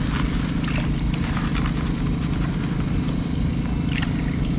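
Water sloshing and trickling as a black plastic gold pan is dipped and swirled, with a few small splashes, over a steady low hum.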